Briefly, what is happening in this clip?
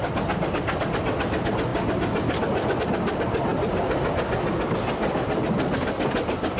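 Narrow-gauge steam train running, heard from an open carriage: a continuous dense rattle and clatter of wheels and carriages on the track.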